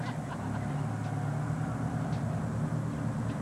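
Fishing boat's engine running steadily, a low drone, as the boat moves slowly through the harbour.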